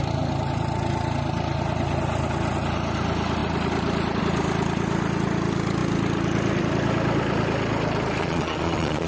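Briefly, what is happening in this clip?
Mahindra tractor's diesel engine running steadily as it drives its iron cage wheels through flooded paddy mud while puddling the field.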